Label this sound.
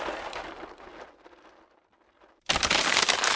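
paper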